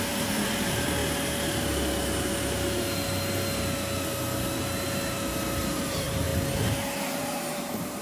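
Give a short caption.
A steady machine noise with a constant whine running through it, starting and stopping abruptly.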